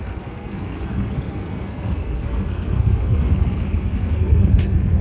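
Low rumbling outdoor background noise that grows steadily louder, with a few sharp clicks near the end as the SUV's front door handle is pulled and the door unlatches and swings open.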